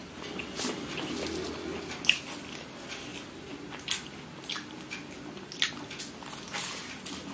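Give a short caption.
Close-up chewing and biting of a deep-fried samosa, its crisp pastry crust crunching in irregular sharp crackles.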